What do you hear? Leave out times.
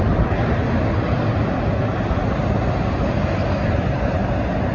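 Steady noise of dense highway traffic, with tractor-trailers and cars passing below and their tyres and engines blending into one continuous rumble.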